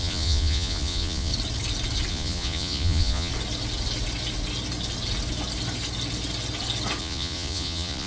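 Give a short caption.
Sausage links frying slowly in olive oil in a stainless steel skillet: a steady sizzle with faint crackles.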